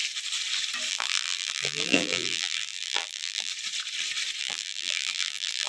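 Chicken feet deep-frying in hot oil in a kadai: a steady sizzling crackle, with scattered taps and scrapes of a slotted spoon turning the pieces in the pan.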